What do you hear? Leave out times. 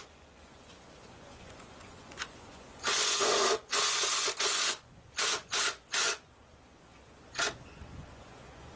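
Ryobi cordless drill driving screws into a wooden post.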